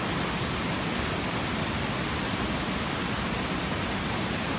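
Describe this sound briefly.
A creek in flood, swollen with rain runoff, rushing fast with muddy white water: a steady, even rush of water.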